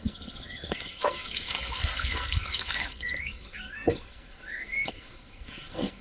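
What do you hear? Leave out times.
Rural outdoor ambience: small birds chirping and chickens clucking, with a few sharp clicks and occasional low rumbles.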